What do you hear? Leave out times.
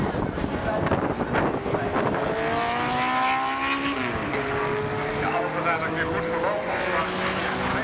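Several historic racing cars passing on the circuit, their engines revving up and falling away through gear changes, with the pitches of different cars overlapping.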